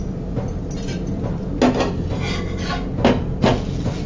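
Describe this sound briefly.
Metal spatula scraping and clinking against a nonstick pan as a dosa is loosened and flipped.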